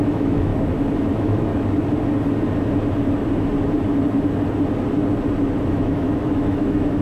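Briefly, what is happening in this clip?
Daher TBM 960's PT6E turboprop engine and propeller running steadily at low taxi power, heard inside the cockpit as an even drone on one held note.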